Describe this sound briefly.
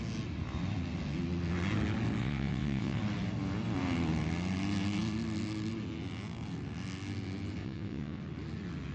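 Several 250-class motocross dirt bikes racing together, their engines revving up and down over one another.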